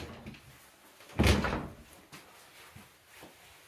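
A house's front entrance door shutting with a loud bang just under one and a half seconds in, after a softer clatter of it being handled; a few light knocks follow.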